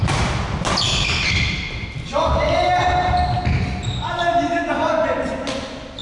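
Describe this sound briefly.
Badminton rally: rackets crack against the shuttlecock, and shoes squeak and pound on the wooden court floor, echoing in a large hall.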